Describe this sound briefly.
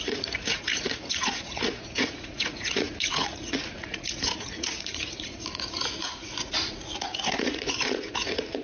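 Hard clear ice being bitten and crunched between the teeth close to the microphone: a rapid run of sharp cracks and crunches.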